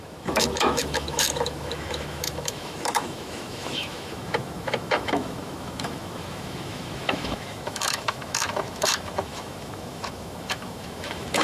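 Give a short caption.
Hand tools clicking and clinking on metal as a tractor starter solenoid's terminal nuts are undone and the solenoid is unbolted.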